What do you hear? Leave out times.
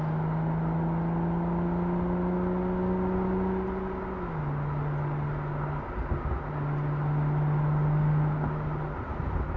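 BMW Z4 M40i's turbocharged 3.0-litre inline-six on its stock exhaust, heard from inside the cabin under hard acceleration.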